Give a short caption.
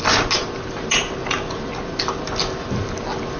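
Close-miked eating sounds of barbecue-sauced ribs being chewed.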